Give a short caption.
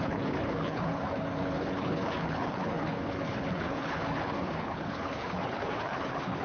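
Steady wind and water noise.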